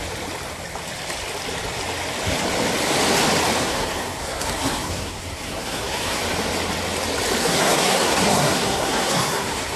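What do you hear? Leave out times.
Small ocean waves breaking and washing up over a cobble beach.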